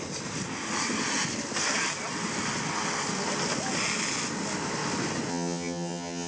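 Water jet from a fire hose spraying onto a smouldering, brush-covered bank: a steady rushing hiss, with surges of louder hissing about half a second in and again around three and a half seconds in.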